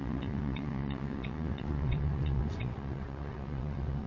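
Engine and road rumble of a vehicle cruising on a motorway, heard from inside the cab. A light regular ticking, about three a second, runs through the first two seconds and then fades.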